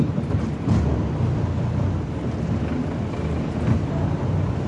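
Truck engine running with a steady low rumble, heard from inside the cab with the side window open, and a couple of brief knocks about a second in and near four seconds.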